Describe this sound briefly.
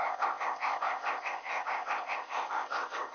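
MTH O-gauge Climax logging locomotive's onboard sound system.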